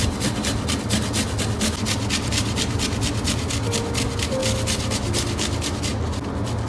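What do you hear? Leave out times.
Garlic cloves grated on a stainless steel hand grater.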